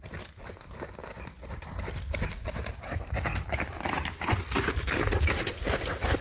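Horse's hoofbeats on sand arena footing, a quick run of strikes growing louder as the horse comes up close.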